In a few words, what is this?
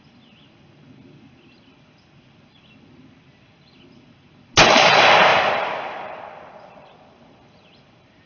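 rifle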